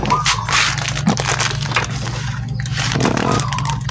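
Clear plastic bag crinkling as a new rear shock absorber, still in its packaging, is handled, in short irregular rustles.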